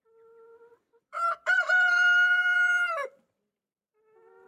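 A rooster crowing once, loud and close: a held call of about two seconds that drops away at the end. Two fainter, lower calls come before and after it.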